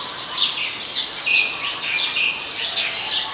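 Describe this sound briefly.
Many birds chirping, with short, high calls packed closely throughout.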